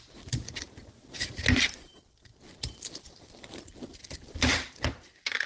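Steel parts of an AR-15 bolt carrier group clicking and clinking as it is taken apart by hand: about six separate sharp clicks spread out, the loudest near the end.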